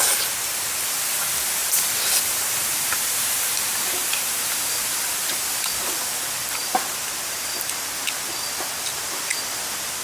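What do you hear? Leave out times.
Close eating sounds, scattered sharp clicks of chewing and of a spoon against a small sauce bowl, over steady forest ambience.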